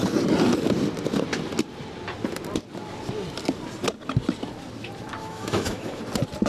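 Irregular sharp clicks and knocks of cooking utensils and containers being handled, over faint background voices.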